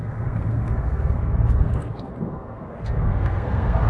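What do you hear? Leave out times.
Low rumble of street traffic.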